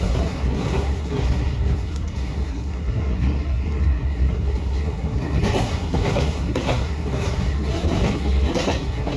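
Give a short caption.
Freight cars of a Union Pacific mixed freight train rolling past, their steel wheels clattering over the rail in a steady clickety-clack over a low rumble.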